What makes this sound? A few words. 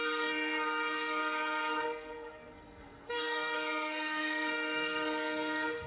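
train horn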